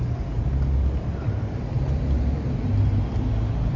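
Street traffic: cars running along a town street, heard as a low, steady engine noise.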